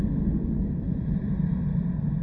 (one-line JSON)
{"title": "Spittal of Glenshee, Blairgowrie, UK - discarded", "date": "2022-06-11 11:39:00", "description": "discarded fence wire by the Allt Ghlinn Thaitneich", "latitude": "56.82", "longitude": "-3.47", "altitude": "354", "timezone": "Europe/London"}